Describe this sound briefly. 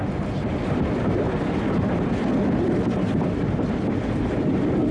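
Steady running noise of a steam-hauled passenger train, heard from a carriage window: coach wheels rumbling and clicking over the rails as LMS Black Five 45305 climbs the branch.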